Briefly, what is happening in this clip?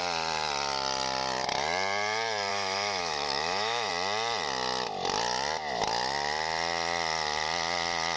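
Two-stroke Stihl chainsaw at full throttle ripping a coconut log lengthwise. The engine pitch sags and recovers again and again as the chain loads up in the long cut.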